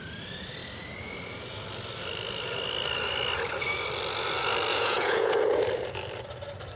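Electric motor of a 1990s Air Beam RC buggy whining as it climbs uphill, rising in pitch as it speeds up over the first two seconds. It grows louder as the car closes in, peaks with a rush of tyre noise as it passes close by about five and a half seconds in, then fades.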